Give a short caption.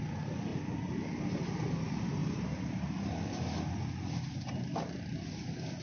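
Steady low rumble of street traffic.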